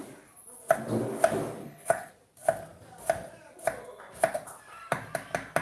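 Kitchen knife chopping food on a wooden cutting board: sharp, evenly spaced strokes about every half second or so, quickening to a fast run of chops near the end.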